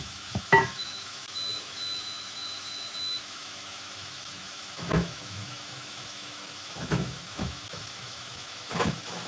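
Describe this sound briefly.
Chopped onions and sweet peppers sizzling in an aluminium pot.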